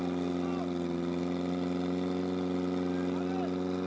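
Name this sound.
fire pump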